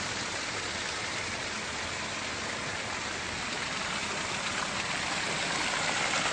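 Running water in a stone channel: a steady, even rush without separate splashes or drips.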